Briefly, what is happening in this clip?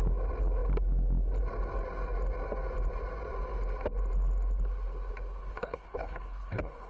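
Wind buffeting the microphone of a camera on a moving bicycle, a heavy rumbling rush. Short rattling clicks come from the mount or bike over bumps.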